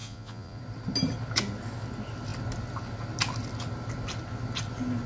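Chewing close to the microphone, with a handful of sharp clicks spread through it over a steady low hum.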